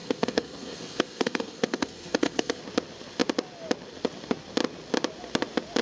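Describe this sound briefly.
Aerial fireworks going off.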